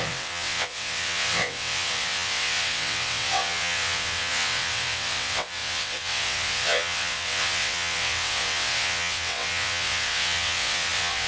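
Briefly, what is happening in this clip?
Diced pork and candied winter melon filling sizzling steadily as it is stir-fried in a granite-coated pan, with a spatula scraping through it and knocking against the pan now and then.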